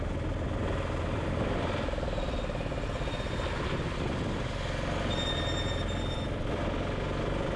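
Road traffic with motorcycles and cars passing, a loud steady rumble throughout. A thin high tone sounds for about a second around five seconds in.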